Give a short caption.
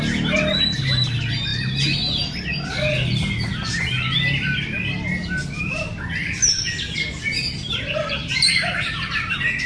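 Several caged white-rumped shamas (murai batu) singing at once in contest: a dense, unbroken tangle of varied whistles, trills and chirps, with a few sharp, loud notes standing out.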